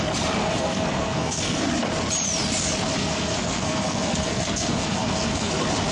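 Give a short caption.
High-speed vest-bag (T-shirt bag) cutting machine running.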